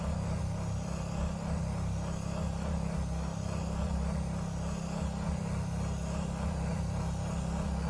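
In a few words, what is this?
machine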